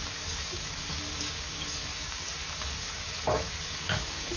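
Onions, curry leaves and whole spices sizzling steadily in hot coconut oil in a wok, with a couple of short taps about three and a half and four seconds in.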